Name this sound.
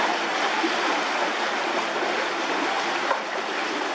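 ambient noise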